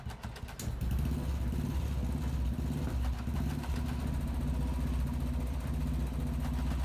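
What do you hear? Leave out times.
Motorcycle kick-started.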